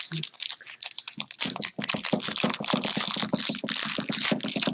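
Foil wrapper of a Yu-Gi-Oh booster pack being torn open and pulled apart by hand: rapid, crisp crackling and crinkling.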